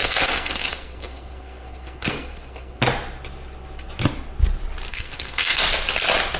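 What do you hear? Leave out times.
Stack of glossy football trading cards being flipped and slid through by hand: crinkling and rustling.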